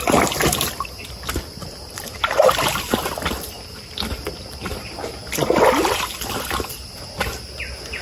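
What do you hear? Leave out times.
Water splashing and sloshing in irregular bursts as hands scoop and wash in a hillside water tank, over a steady high chirring of insects.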